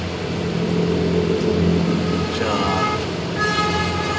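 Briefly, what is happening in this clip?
Steady background noise.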